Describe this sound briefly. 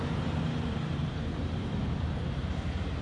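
Heavy trucks and cars passing on a curve, their engines running over tyre and road noise.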